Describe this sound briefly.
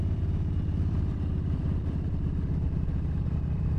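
Stage 1 2020 Harley-Davidson Street Bob's Milwaukee-Eight V-twin running steadily while the motorcycle rides along, its pitch wavering only slightly.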